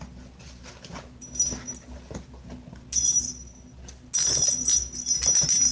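A bell inside a small plastic cat-toy ball jingling and rattling as kittens bat at it. It comes in short bursts, with a longer spell of jingling in the second half.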